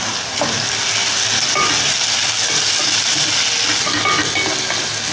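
Sliced onions, green chillies, ginger and freshly added curry leaves sizzling steadily in hot oil in a pot, stirred with a wooden spatula, with a few light knocks of the spatula against the pot.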